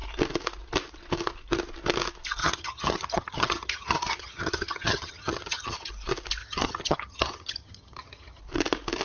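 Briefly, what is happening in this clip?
Hard ice balls being bitten and chewed, a dense, unbroken stream of sharp crunches and cracks picked up close by a clip-on microphone.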